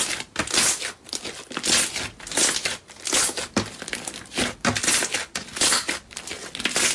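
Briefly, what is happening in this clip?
Slime being squeezed and kneaded by hand, giving dense rapid clicks and pops.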